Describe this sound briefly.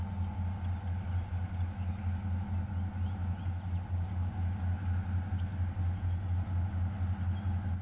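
Diesel-electric freight locomotive running as it approaches slowly, a steady deep rumble with a faint hum.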